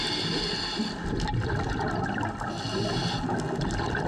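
Underwater sound of a scuba dive, heard through the camera housing: water noise and bubbling, with a hiss of about a second twice, the pattern of a diver breathing through a regulator.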